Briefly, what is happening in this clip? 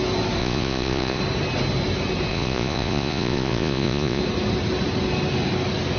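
WPC fluted wall panel extrusion line running: twin-screw extruder and caterpillar haul-off give a steady machine hum with a constant high whine. A lower tone drops out and comes back now and then.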